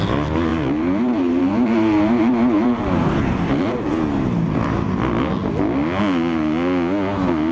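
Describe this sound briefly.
Motocross bike engine heard from on board at full race pace, revving up and dropping back again and again as the rider works the throttle and shifts through the gears, with short knocks from the bike hitting the rough track.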